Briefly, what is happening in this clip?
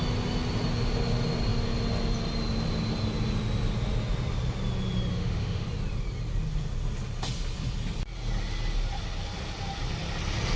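A bus running on the road, with steady low engine and road rumble.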